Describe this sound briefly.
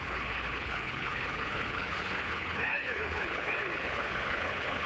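A car engine running near a kerb, with background voices.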